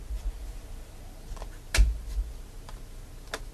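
2016 Panini Select football cards clicking against each other as a stack is flipped through by hand, one card at a time. There are a few separate sharp clicks, the loudest about one and a half seconds in.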